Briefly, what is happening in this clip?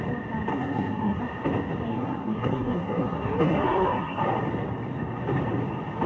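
Running noise heard inside the cabin of a JR East E233-5000 series electric train travelling at speed: a steady rumble of wheels on rail, with a steady high tone on top and scattered sharp clicks.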